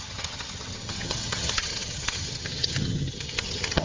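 Clarified butter sizzling and crackling as it melts in a very hot frying pan. A dull low thump sounds about three seconds in.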